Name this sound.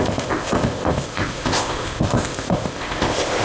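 footsteps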